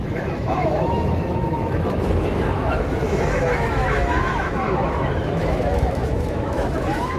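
Riders' voices calling out and squealing as the rocking tug boat ride swings, including one long held high call near the end, over a steady low rumble.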